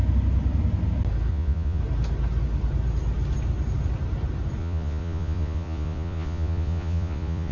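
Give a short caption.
Coach bus travelling on the road: a steady low rumble of engine and tyres.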